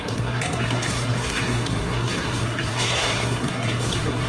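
Water dripping and trickling over a steady low hum, with a brief rubbing sound about three seconds in as a paper towel wipes the wet plastic blue bowl.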